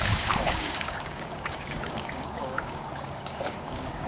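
Lake water lapping and trickling against a dock's edge. Wind gusts rumble on the microphone near the start and again near the end.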